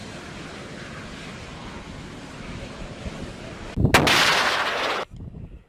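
Burning diesel tanker truck: a steady rushing noise of fire and wind. About three and a half seconds in comes a sudden loud blast with a sharp crack, an explosion that rumbles for about a second and then cuts off abruptly.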